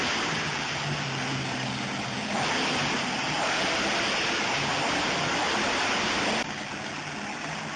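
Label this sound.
truck engine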